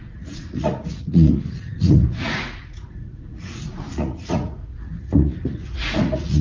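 Half-inch brush spreading contact adhesive along the edges of wooden snooker cushion strips: irregular scratchy brush strokes, with a few light knocks on the wood.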